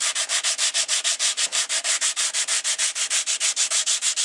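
Coarse sandpaper on a wooden block rubbed quickly back and forth along a rusty steel bow saw blade wetted with WD-40, scouring off the rust: an even rubbing, several strokes a second.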